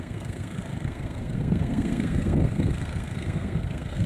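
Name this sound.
tractor engine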